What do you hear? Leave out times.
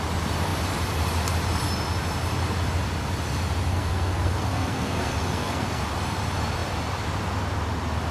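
Freight train rolling across a steel girder bridge.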